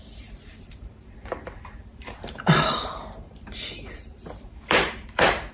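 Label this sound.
hands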